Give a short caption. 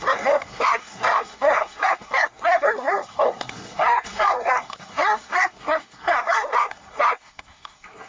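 A group of dogs barking in rapid, short bursts as they play-fight and tumble together.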